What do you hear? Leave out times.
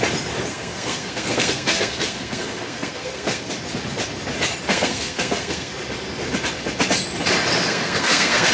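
Passenger train running on the rails, heard from inside the carriage: steady running noise with scattered clacks of the wheels over rail joints.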